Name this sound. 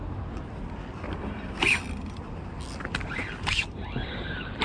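fishing reel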